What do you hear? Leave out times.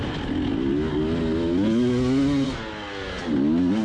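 Two-stroke enduro motorcycle engine being revved hard, its pitch rising and falling over and over as the throttle is worked.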